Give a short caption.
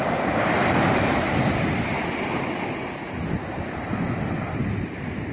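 Ocean surf: small waves breaking and washing up a sandy beach.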